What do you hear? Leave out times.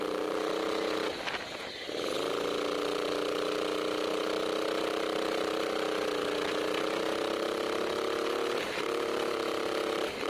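Go-kart engine running hard around a tight indoor track, its pitch climbing steadily along each straight and falling away sharply several times where the throttle is lifted for the corners.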